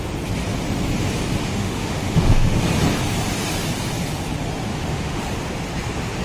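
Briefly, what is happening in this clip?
Ocean surf breaking and washing up a sandy beach, a steady rush of waves with wind on the microphone.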